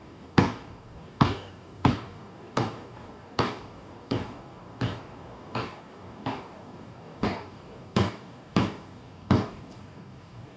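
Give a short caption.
Basketball dribbled on a concrete driveway.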